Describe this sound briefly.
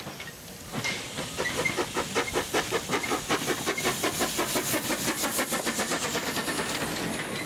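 Steam tank locomotive pulling away with its train: exhaust chuffs start slow and quicken steadily.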